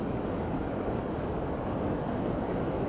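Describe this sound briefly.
Shallow surf washing in and out, mixed with wind buffeting the microphone: a steady low rush with no distinct events.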